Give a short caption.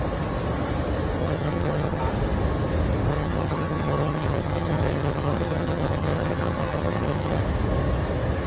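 Steady industrial machinery noise of a running textile finishing plant: an even rumble and hiss with a faint thin whine above it.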